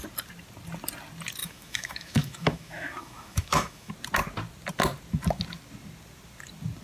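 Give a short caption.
Irregular wet, sticky clicks and pops of slime being squished and stretched in the hands, mixed with bubblegum chewing, all close to the microphone.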